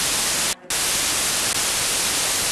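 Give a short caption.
Loud, steady static hiss with no signal on it, brightest in the treble, broken by about ten brief dropouts.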